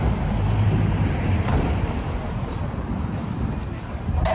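Street traffic: the low rumble of a vehicle engine passing close, swelling about a second in. Two sharp knocks sound through it, one under two seconds in and a louder one near the end.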